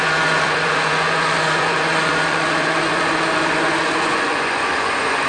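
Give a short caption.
A metal lathe running steadily, turning down a shaft.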